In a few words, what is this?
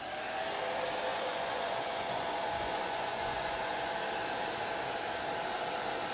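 hair dryer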